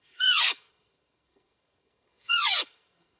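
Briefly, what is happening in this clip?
Three nasal, high-pitched cow-elk mews, each sliding steeply down in pitch: a longer first call.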